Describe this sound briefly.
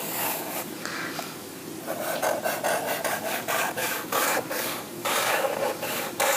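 Felt tip of a Sharpie permanent marker rubbing across paper in many quick short strokes as zigzag lines are drawn.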